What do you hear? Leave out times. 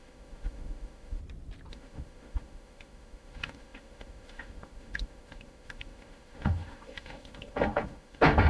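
Water lapping against the hull of a small wooden outrigger boat, over a steady low wind rumble, with scattered small clicks.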